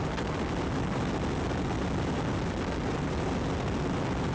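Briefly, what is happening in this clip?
Robinson R44 helicopter in steady flight: loud, even rotor and engine noise, heard from inside the cabin with wind on the microphone.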